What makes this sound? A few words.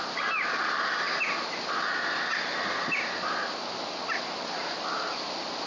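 crow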